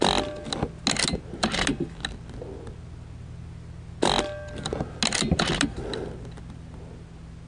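Two shots from a .22 BARRA 1100Z PCP air rifle, about four seconds apart. Each is a sharp crack followed by a few quieter clicks as the action is worked to chamber the next pellet.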